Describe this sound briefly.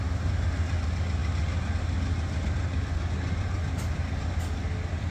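Amtrak passenger coaches rolling past at speed: a steady low rumble of wheels on rail.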